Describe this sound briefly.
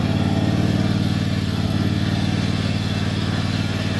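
Riding lawn mower engine running steadily under load while it pulls a weighted disc harrow through dirt.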